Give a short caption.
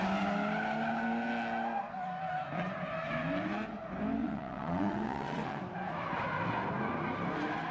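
Drift cars' engines revving up and down hard through one slide after another, over a constant hiss of tyres skidding on tarmac.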